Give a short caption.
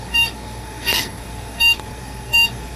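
A computer motherboard's beep speaker giving six short, faint, evenly spaced high beeps: the six-beep code that the graphics card is not being detected. A light click sounds with the fourth beep.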